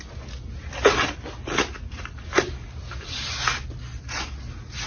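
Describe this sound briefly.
Gloved hands scraping and scooping crusty, icy snow off a hard patio surface to pack into a plastic cup: a run of irregular crunching scrapes.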